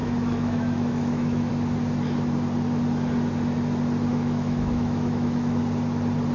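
Fan running with a steady, unchanging low hum over a wash of air noise.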